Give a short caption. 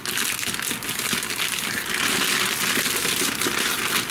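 A thin clear plastic bag crinkling and crackling in irregular bursts as it is worked off a boxed action figure. It is quieter for a moment early on.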